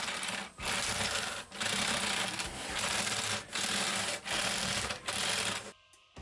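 Plastic track links of a brick-built COBI tank model clattering as the model is pushed back and forth across a table under hand pressure, in about seven strokes of under a second each.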